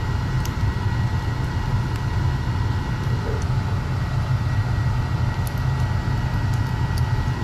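Steady low background hum and rumble with a faint steady whine above it, and a few faint ticks of the flashlight's small parts being handled.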